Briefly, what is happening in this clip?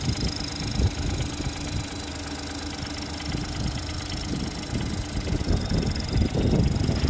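A 2019 Ford Fusion's engine idling steadily just after being started, heard from over the open engine bay, with irregular low rumbling over it.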